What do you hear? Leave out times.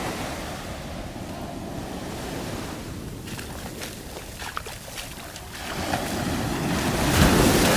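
Small ocean waves washing up over wet sand at the shoreline, foam hissing as each wash runs in and drains back, with wind buffeting the microphone.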